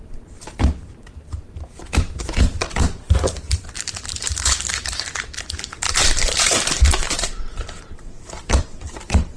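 Foil trading-card pack wrappers crinkling and being torn open, with short clicks and rustles of cards being handled. The densest, loudest crinkling comes about six seconds in.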